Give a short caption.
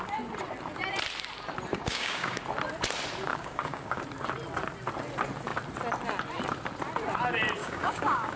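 Horses' hooves clip-clopping on an asphalt road as riders and horse-drawn carts go past, many hoofbeats overlapping, with people's voices talking over them.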